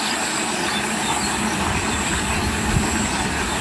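Steady background rumble and hiss with a faint high steady hum, and a soft low thump about three seconds in.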